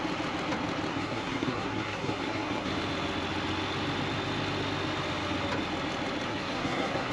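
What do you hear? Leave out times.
Alvis Stalwart Mk2's turbo diesel engine running steadily close to the microphone while its Hiab hydraulic crane lifts a load.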